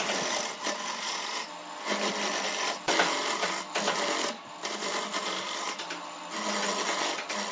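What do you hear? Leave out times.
Wood lathe spinning a layered wood blank while a hand-held turning tool cuts into it: a continuous rasping scrape with rapid chatter. It breaks off briefly a few times as the tool lifts from the wood.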